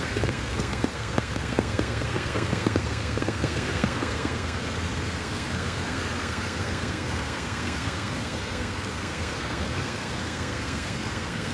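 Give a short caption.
Heavy rain pouring onto paved sidewalk and street, a steady dense hiss.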